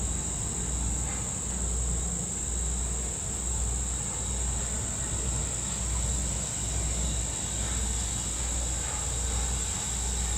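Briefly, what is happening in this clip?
Steam locomotive No. 475, a 4-8-0, drifts slowly closer.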